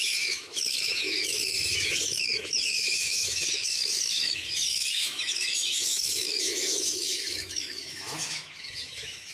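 Budgerigar chicks in an opened nest box giving a fast, unbroken run of high, squealing begging calls, several a second, easing off over the last couple of seconds.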